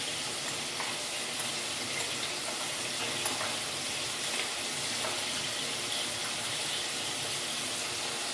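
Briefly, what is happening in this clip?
Minced meat and chopped onion frying in oil in an aluminium pot: a steady sizzle, with a few faint clicks.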